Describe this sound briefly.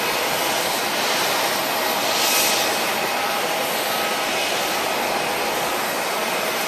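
Steady jet engine noise of a four-engine Airbus A340-300 with CFM56-5C turbofans climbing away after takeoff: an even hiss with faint steady whining tones.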